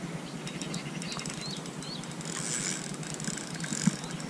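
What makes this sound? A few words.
fishing reel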